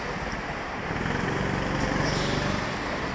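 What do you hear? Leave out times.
Go-kart engine heard from on board, running hard through a lap. Its pitch drops and climbs again several times as the kart slows for corners and accelerates out.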